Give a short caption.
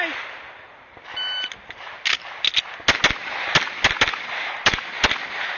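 Open-class race pistol fired in fast strings of shots at steel plates, rapid cracks with short gaps between them.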